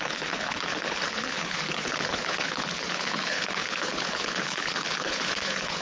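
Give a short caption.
Steady rain falling on grass and leaves: a dense patter of drops with many sharp individual ticks.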